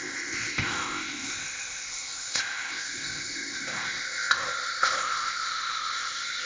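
Chicken pieces sizzling as they fry in hot oil in a metal pot, stirred with a spoon, with a few light clinks of the spoon against the pot.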